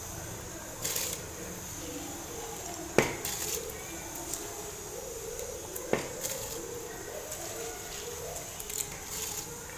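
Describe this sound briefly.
Rice being poured into a pot of biryani gravy: faint soft pattering and wet sloshing as the grains drop into the liquid.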